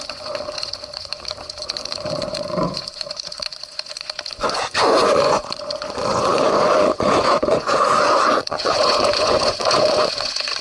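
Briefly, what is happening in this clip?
Underwater ambience picked up through an action camera's waterproof housing: a steady, dense crackling of fine clicks.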